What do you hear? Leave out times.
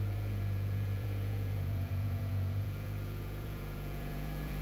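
Kubota engine of a TZ-4K-14 compact tractor running steadily under load while it drags a land plane through sand.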